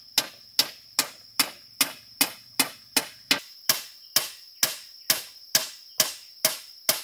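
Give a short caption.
Hard blows of a tool striking: a few single strikes.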